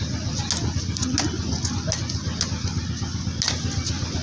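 A soccer ball being kicked back and forth by bare feet and bouncing on concrete: a series of sharp smacks, roughly one every half second to second, the loudest about three and a half seconds in, over a low steady rumble.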